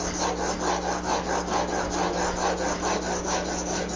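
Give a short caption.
A steel chisel rubbed back and forth across a sharpening stone, a continuous gritty scraping of quick strokes.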